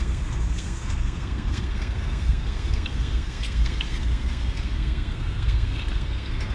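A heritage tram running, a steady low rumble with a few faint clicks and rattles.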